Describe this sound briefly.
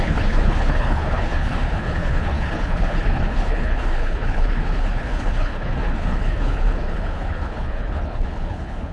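A van driving slowly along a cobbled street, its engine running and its tyres rumbling over the cobbles.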